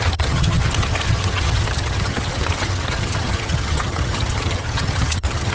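Smoldering wood bonfire crackling softly: scattered small ticks and pops over a steady hiss from the embers. A brief low rumble comes about half a second in.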